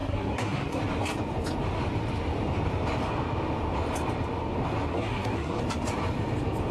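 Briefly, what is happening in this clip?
X72500 diesel railcar running along the line, heard from the cab: a steady diesel drone with scattered sharp clicks from the track.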